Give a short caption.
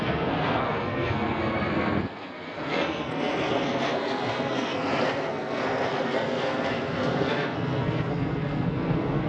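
Airbus A330-200's twin General Electric CF6 turbofans at takeoff climb power as the airliner passes overhead: a loud, steady jet roar with a high whine that slowly falls in pitch as it goes by and away.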